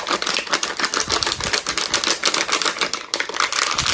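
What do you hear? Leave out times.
Plastic condiment packet crinkling and rustling as it is handled and squeezed, its crispy fried bean-curd skin and peanuts shaken out into a bowl.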